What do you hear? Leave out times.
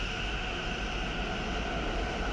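Taichung MRT Green Line metro train departing a station.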